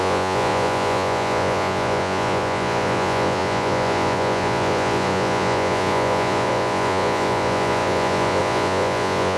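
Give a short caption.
The tug's Roots-blown EMD 16-567CCL, a sixteen-cylinder two-stroke diesel, running steadily under way: a constant low drone with a held whine above it that does not rise or fall.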